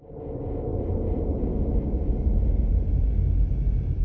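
A loud, deep rumble that fades in quickly just after the start and then holds steady.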